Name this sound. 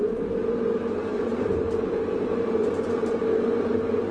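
elevator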